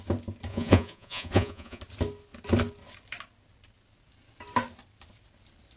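Raw chicken pieces handled in a stainless steel bowl, knocking and clinking against the metal: a quick run of knocks for about three seconds, then one more knock about four and a half seconds in.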